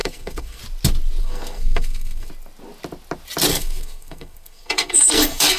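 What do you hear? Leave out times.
A few faint bird chirps.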